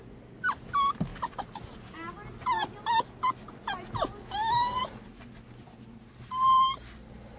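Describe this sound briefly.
Small dog whining in a series of short, high-pitched whimpers, some bending up and down in pitch.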